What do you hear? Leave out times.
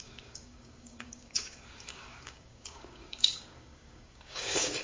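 Close-miked eating of saucy instant black-bean noodles: wet chewing and small mouth clicks throughout.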